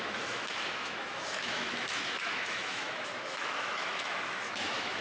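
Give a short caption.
Irregular sharp knocks and thuds, about seven of them, each ringing on briefly in a large echoing hall, over a steady background murmur: the impacts of play during a game.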